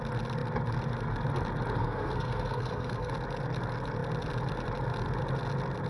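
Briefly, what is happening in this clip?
Polaris RZR side-by-side's engine running at a steady pace as it drives a dirt road, a constant low hum with the rattle and rumble of the ride.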